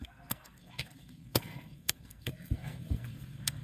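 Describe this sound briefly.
Chicken being chopped into pieces: irregular sharp knocks of a blade striking the cutting surface, with a low steady hum in the latter half.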